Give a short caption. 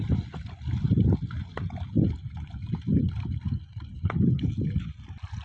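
Cattle wading through a shallow river: water splashing around their legs over a steady rush of flowing water.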